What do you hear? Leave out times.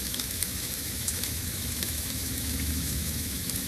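Steady rain: a constant hiss with many small drop ticks, over a low, uneven rumble.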